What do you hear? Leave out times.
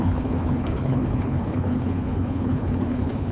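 A car driving at a steady speed.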